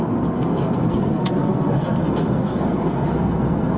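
Steady cabin noise of an Airbus A340-300 airliner in cruise, the even rush of airflow and engines heard from inside the cabin, with a few faint clicks about a second in.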